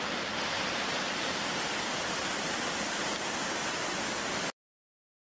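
Waterfall rushing steadily, a dense hiss of falling water with little low rumble, which cuts off suddenly about four and a half seconds in.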